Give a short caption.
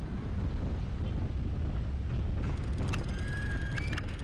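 Car rolling slowly over a rough dirt street: a loud, steady low rumble of road and tyre noise.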